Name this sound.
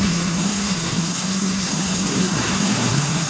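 engine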